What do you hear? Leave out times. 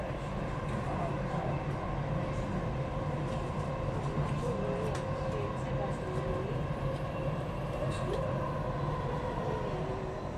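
Dubai Metro train running at speed, heard from inside the carriage.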